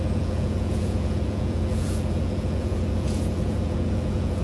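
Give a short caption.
Steady hum of a Wright Gemini 2 double-decker bus's engine heard from the upper deck.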